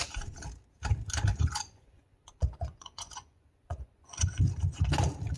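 Power drill with a long T25 bit running briefly to back out a cylinder screw on a Stihl MS260 chainsaw, its motor whine shifting in pitch, followed by scattered clicks and knocks as the bit is set on the next screw, and more drill noise about four seconds in.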